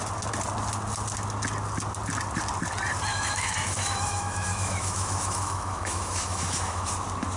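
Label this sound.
plant rustling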